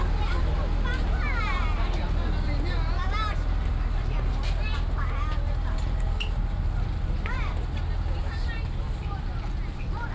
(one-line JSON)
{"title": "Zhuwei Fish Harbor, Dayuan District, Taoyuan City - Walking in the market", "date": "2016-11-20 15:04:00", "description": "Walking in the market, Many tourists, wind", "latitude": "25.12", "longitude": "121.24", "altitude": "7", "timezone": "Asia/Taipei"}